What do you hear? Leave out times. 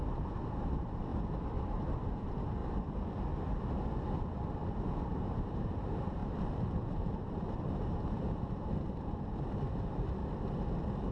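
Steady road noise inside a car cruising on a wet motorway: tyre roar and engine running evenly at speed.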